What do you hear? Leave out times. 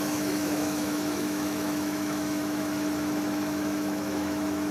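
Samsung Eco Bubble WF70F5E2W2X washing machine drum slowing down from its 1200 rpm final spin: a whine falling slowly in pitch over a steady hum, growing quieter.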